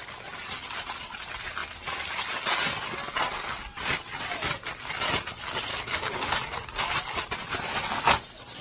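Clear plastic packaging bag crinkling and rustling as it is handled and pulled open around a silicone mold, with a sharper crackle near the end.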